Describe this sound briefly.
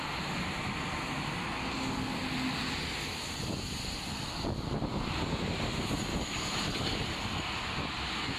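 Road traffic passing.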